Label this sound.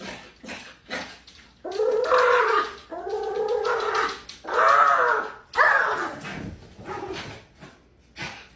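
dog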